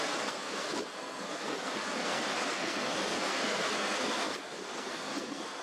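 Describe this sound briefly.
Steady roar of a large waterfall, water pouring over the brink, with a few sudden small steps in loudness.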